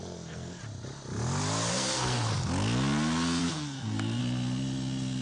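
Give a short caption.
Yamaha TT-R dirt bike's single-cylinder four-stroke engine revving up hard as the bike tears past close by.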